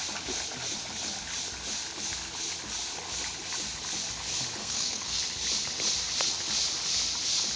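Paddlewheel pond aerator churning the water beside a pipe pouring water into the pond: a steady rushing splash that pulses about four times a second, over a low motor hum.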